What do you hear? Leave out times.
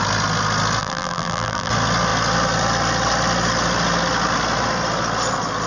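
TAFE 5900 DI tractor's diesel engine running steadily while it drives a rotary tiller through dry soil, with a noisy churning layer over the low engine note.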